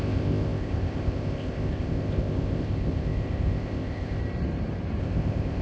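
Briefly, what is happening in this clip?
Sóller tram's vintage wooden electric car running along its rails, heard from aboard: a steady low rumble of wheels and car body.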